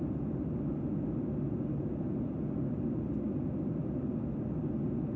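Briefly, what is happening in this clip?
Jet airliner in cruise heard from inside the cabin: an even, steady low rumble of engines and airflow with no changes.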